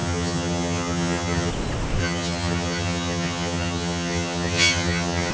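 Ocean surf washing steadily onto the shore. A few faint bird calls chirp over it from about two seconds in, the loudest just before the five-second mark.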